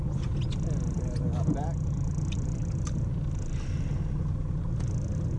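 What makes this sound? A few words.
boat ambience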